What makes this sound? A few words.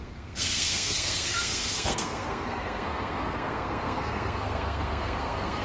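bus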